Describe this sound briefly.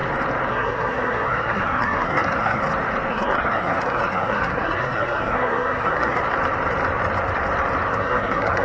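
O scale model train running along its track, heard from a car in the train: a steady mechanical hum and rumble with a few held tones.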